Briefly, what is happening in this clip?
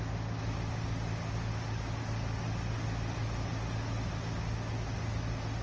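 Sand dredger's engine-driven pump running with a steady low drone, over the hiss of water jets spraying into wet sand.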